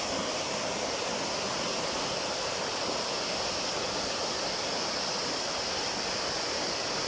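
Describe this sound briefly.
Small forest waterfall splashing down a mossy rock face into a stream pool: a steady rushing of water.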